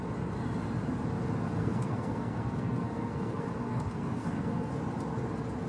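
Steady low road and engine noise inside a moving Acura's cabin, with a faint steady hum.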